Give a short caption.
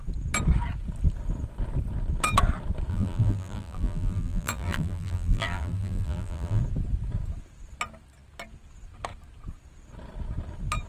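Metal spatula stirring vegetables in water in a pan.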